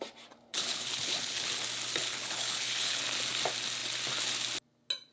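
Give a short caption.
A knife tapping through diced char siu on a cutting board, a few quiet chops.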